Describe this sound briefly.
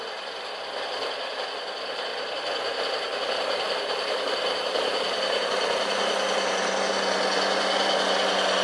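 Small crawler bulldozer's diesel engine running under load as it pushes soil, with a high whine over the engine note.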